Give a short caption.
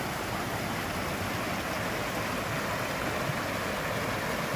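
Mountain creek rushing over rocks: a steady, even rush of whitewater.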